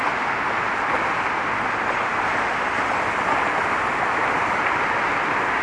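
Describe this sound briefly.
Steady road traffic noise of many cars driving over the bridge roadway, an even wash of tyre and engine sound with no single vehicle standing out.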